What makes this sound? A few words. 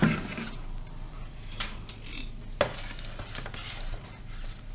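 bread crust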